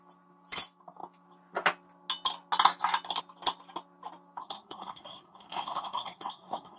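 Stainless steel fittings clinking and knocking against a stainless kettle lid as a hose fitting is worked onto the lid's port: a string of irregular sharp metallic clinks over a steady low hum.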